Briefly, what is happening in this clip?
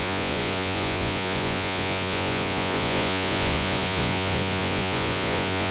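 Heavy rain pouring steadily onto pavement and grass, with runoff water.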